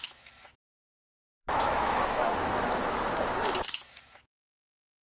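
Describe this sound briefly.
Car engine accelerating hard.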